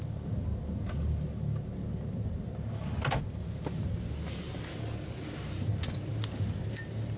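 An Audi S4 Avant's glove box lid is pushed shut with one sharp double knock about three seconds in. A steady low rumble of exhibition-hall background noise runs underneath, with a brief hiss and a few faint clicks of hands on the trim.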